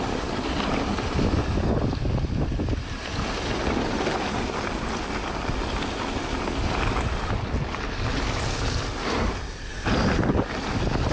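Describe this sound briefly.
Wind rushing over a bike-mounted camera's microphone while riding a mountain bike down a trail, with low rumble and frequent knocks from the tyres and bike over rough ground.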